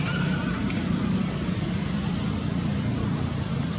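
Steady low rumble of background motor traffic, with a couple of faint short chirps in the first second.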